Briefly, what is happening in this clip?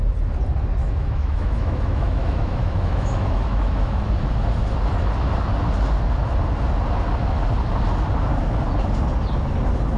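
A vehicle driving with a steady low rumble of engine and road noise.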